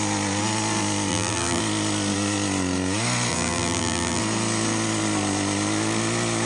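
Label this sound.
chainsaw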